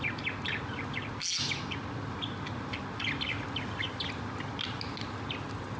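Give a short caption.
Budgerigars chirping in short, scattered calls.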